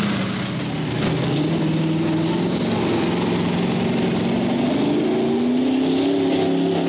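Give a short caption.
Lifted mud trucks' engines revving hard under load while plowing through a mud pit, their pitch rising and falling again and again as the throttle is worked.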